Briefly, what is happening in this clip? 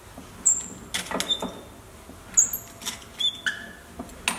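Hand-lever sheet-metal shrinker clamped in a bench vise clicking and clanking as a steel panel is worked through its jaws.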